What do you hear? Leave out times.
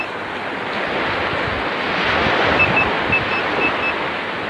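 Handheld pinpointer probe beeping in short runs of rapid, high-pitched beeps as it is pushed through a pile of wet sand, signalling a buried metal target. A steady hiss of wind and surf runs underneath.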